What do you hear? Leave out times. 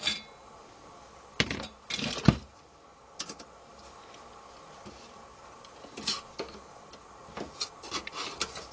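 Scattered clicks, knocks and clinks as the metal case of a partly disassembled desktop computer and the screwdrivers beside it are handled.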